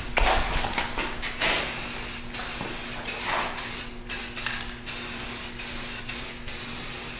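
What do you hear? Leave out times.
Aerosol spray-paint can hissing in short passes that stop and start many times, laying down a thin first coat. Some passes are stronger than others.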